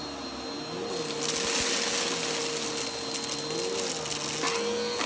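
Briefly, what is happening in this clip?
Bissell upright vacuum cleaner with a turbo brushroll running, a steady whine from its motor.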